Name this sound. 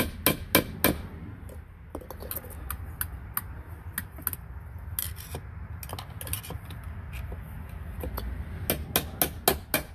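hammer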